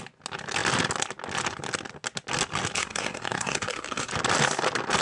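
Clear plastic packaging bag crinkling irregularly as a squishy toy inside it is handled and turned over.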